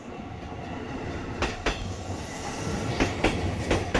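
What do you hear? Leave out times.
Level-crossing bell ringing with two steady tones.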